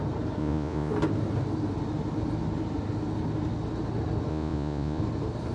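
Dodge M37 wrecker's flathead six-cylinder engine running steadily as the truck crawls along a dirt trail. Near the end comes a sharp knock as the wrecker hits a tree.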